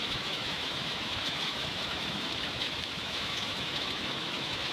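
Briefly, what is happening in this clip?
Heavy thunderstorm rain pouring steadily, with low rumbles of thunder now and then.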